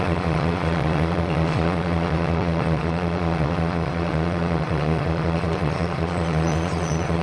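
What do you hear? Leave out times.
M41 class diesel-hydraulic locomotive's V12 diesel engine running at a steady low speed with an even low hum, the locomotive creeping along while shunting.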